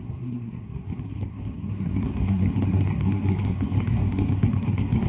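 Old stock car's V8 engine running at a steady idle, its level pulsing unevenly. It gets louder about two seconds in.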